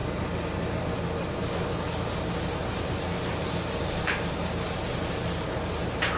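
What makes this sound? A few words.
rubbing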